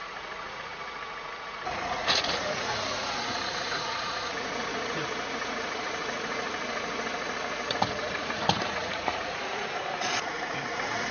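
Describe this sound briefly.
A car's engine runs at low speed as its front tyre rolls over and crushes hard objects: a plastic computer keyboard, plastic toys and a clay pot. There are scattered cracks and snaps.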